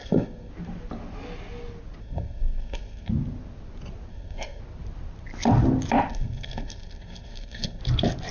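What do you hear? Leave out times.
Large knife slicing through a grilled bone-in beef steak on a wooden cutting board: scattered quiet cuts and taps of the blade on the board.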